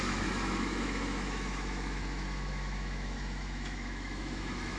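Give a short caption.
Compact tractor engine running steadily as the front-loader tractor drives with a bucket of rock.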